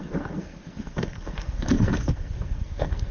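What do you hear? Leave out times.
Wind buffeting the microphone and water slapping against the hull of a small drifting boat, with scattered knocks and clicks throughout.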